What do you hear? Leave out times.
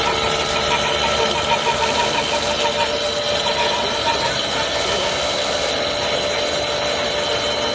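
LLDPE stretch film extrusion line running steadily: a constant machine hum with several steady high whines.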